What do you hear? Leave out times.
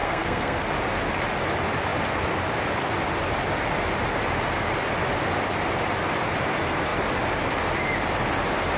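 Steady rain falling on garden foliage and a wet paved yard with puddles.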